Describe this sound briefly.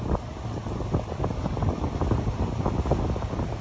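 Heavy wind buffeting on the microphone of a motorboat under way, over the steady low drone of its engine and the splash of water.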